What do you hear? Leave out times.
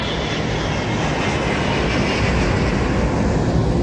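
Jet airliner on final approach passing low overhead.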